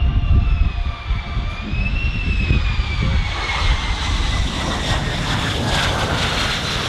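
Lockheed Martin F-35A's single F135 turbofan on landing approach and touchdown: a high whine that wavers, then falls steadily in pitch as the jet passes, over a deep rumble. A rushing noise grows louder through the second half.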